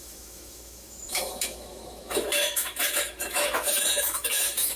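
Kitchen cookware and metal utensils clattering: a run of irregular clanks and clinks starting about a second in, busiest in the middle, over a faint steady hiss.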